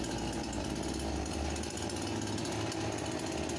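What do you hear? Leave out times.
Gilardoni GDCS58 58 cc two-stroke chainsaw running just after starting.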